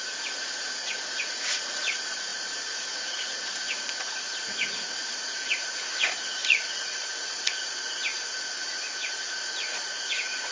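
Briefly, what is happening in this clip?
Insects chirping and droning.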